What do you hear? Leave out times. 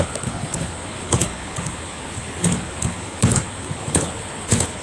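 Computer keyboard typing: faint, irregular key clicks.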